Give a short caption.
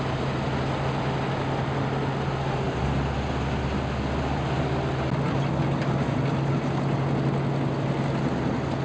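Zoomlion tracked rice combine harvester running steadily as it cuts and threshes rice: a constant engine hum under the noise of the header and threshing machinery.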